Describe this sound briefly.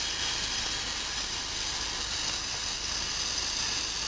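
Lotos Cut40D plasma cutter torch cutting through 1/8-inch aluminium tread plate.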